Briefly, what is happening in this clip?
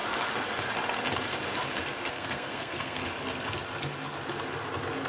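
Märklin H0 E41 electric locomotive model pulling passenger coaches around Märklin K-Track, a steady rolling rumble and motor hum with a few faint clicks.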